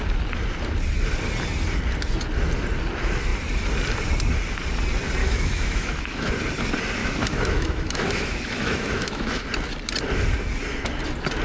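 Mountain bike rolling along dry dirt singletrack: a steady rumble of tyres and wind on the microphone, with many scattered sharp clicks and rattles.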